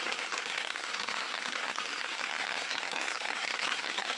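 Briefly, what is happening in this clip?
Steady rain pattering on a surface, a dense even spatter of fine drops that neither builds nor fades.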